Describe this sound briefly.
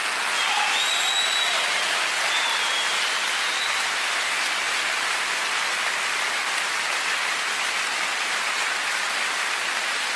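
Live concert audience applauding: dense, steady clapping, with a few faint high calls rising and falling over it.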